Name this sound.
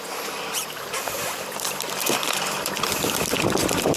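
boat motor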